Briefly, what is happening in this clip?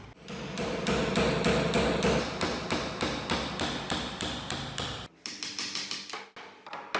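A pointed metal tool scraping and chipping caked dried soil and rust off an old hammer.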